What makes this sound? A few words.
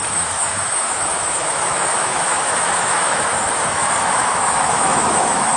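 insects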